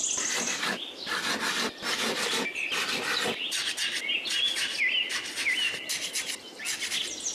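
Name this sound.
motor, birds, trowel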